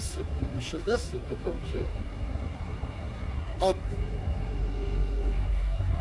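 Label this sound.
truck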